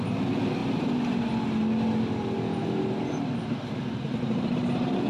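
Motor vehicle engines passing on the street next to a roadside food stall, one swelling and shifting in pitch between about a half and two and a half seconds in and another coming up near the end, over steady traffic noise.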